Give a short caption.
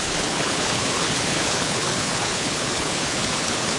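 Steady hiss of rain.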